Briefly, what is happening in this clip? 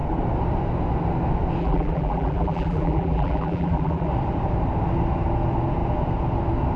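Tokyo Metro Marunouchi Line subway train running steadily along the track.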